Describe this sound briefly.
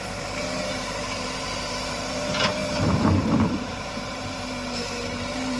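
Escorts Digmax backhoe loader's diesel engine running steadily as the backhoe digs, its note wavering slightly under hydraulic load.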